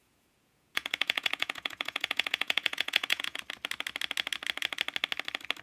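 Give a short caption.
Fast typing on a Redragon K631 PRO SE mechanical keyboard.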